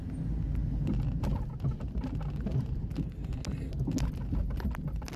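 Car engine and road rumble heard from inside the cabin while driving slowly in city traffic, with scattered short, sharp ticks over it.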